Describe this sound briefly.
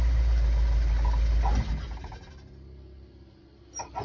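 1972 Dodge van engine on a cold start after sitting unused.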